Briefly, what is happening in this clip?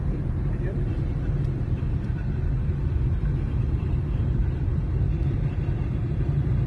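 Steady low engine and road rumble of a car heard from inside its cabin while driving.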